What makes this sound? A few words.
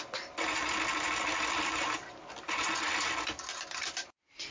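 sewing machine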